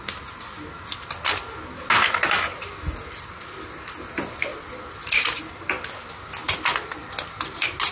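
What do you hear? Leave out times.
Scissors snipping through raw crab shell and legs in scattered sharp clicks.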